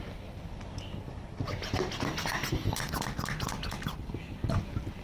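A quick, irregular run of plastic clicks and crackles, starting about one and a half seconds in and lasting about three seconds, as plastic cupping gear (suction cups and the hand vacuum pump) is handled.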